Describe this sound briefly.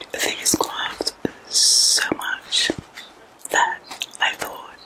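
Close-mic whispering with wet mouth clicks, mixed with the crackle and rub of black gloves moving right at the microphone.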